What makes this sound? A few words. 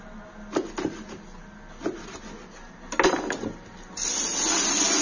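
water spray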